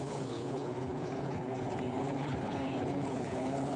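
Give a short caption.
Engines of stand-up racing jet skis running hard, their pitch wavering up and down as the riders throttle through the turns.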